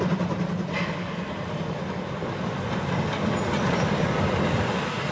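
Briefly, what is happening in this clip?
Narrow-gauge steam train running past with its coaches, a steady low rumble of wheels on the rails with clicking over rail joints.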